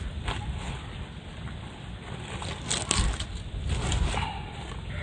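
Cooked, partly charred banana leaves crinkling and crackling as they are peeled back by hand, with a louder burst of crackling about three seconds in.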